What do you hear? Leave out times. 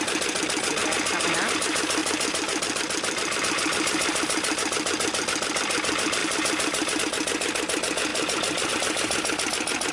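A small International Harvester engine running steadily and belt-driving an F.E. Myers geared pump jack that is pumping water. The engine and the pump's gears make a fast, even mechanical clatter.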